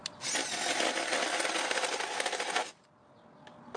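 Cordless drill spinning the O.S. nitro engine of an RC monster truck through a starter extension: two short bursts, then about two and a half seconds of steady cranking that stops suddenly.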